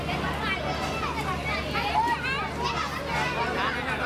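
Overlapping voices of children and bystanders, a lively babble with high children's voices calling and chattering.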